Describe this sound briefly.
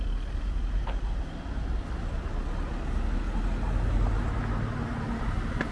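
Street traffic: motor vehicles running and passing, their engine rumble swelling and fading.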